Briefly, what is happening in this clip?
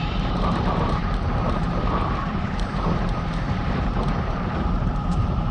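Wind buffeting the microphone while cycling: a steady low rumble with a faint constant hum above it.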